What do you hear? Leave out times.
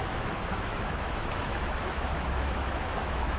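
Steady rushing of a fast-flowing river.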